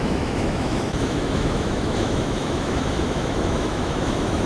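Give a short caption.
Steady rush of turbulent water churning in the outflow below a dam spillway, with wind on the microphone.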